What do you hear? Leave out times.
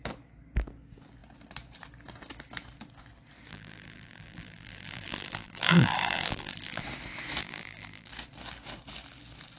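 Plastic shrink wrap being torn and peeled off a DVD case.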